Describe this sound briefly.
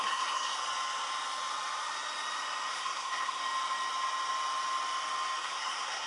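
H0 model trains running on the layout: a steady whir of small electric locomotive motors and wheels rolling on the rails, with a thin steady whine.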